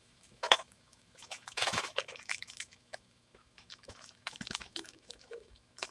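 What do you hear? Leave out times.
Crinkling and tearing of plastic instant-noodle seasoning sachets, with clicks of metal tongs against the grill pan.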